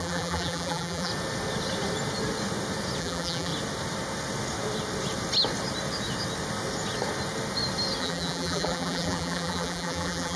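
Short, high bird chirps scattered over a faint steady background hiss, the clearest chirp about five and a half seconds in.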